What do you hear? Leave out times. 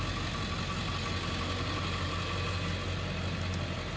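2001 Ford Excursion's 7.3-litre Power Stroke V8 turbo diesel idling steadily.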